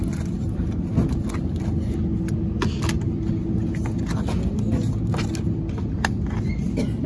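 Small plastic cheese-spread tubs clicking and knocking as a hand shifts them on a shelf, a few sharp clicks standing out, over a steady low hum.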